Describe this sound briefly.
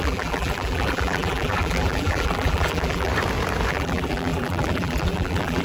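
Steady heavy rain falling, a continuous hiss of rainfall with many sharp individual drop hits close by.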